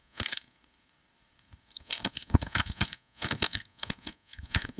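Typing on a computer keyboard: a few separate keystrokes at first, then quick runs of key clicks from about two seconds in.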